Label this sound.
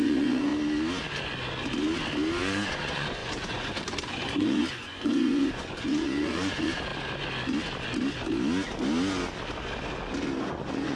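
dirt bike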